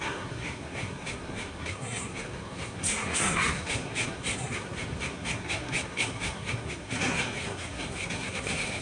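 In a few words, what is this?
paintbrush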